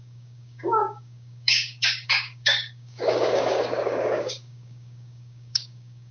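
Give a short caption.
African grey parrot making a few short, high vocal sounds.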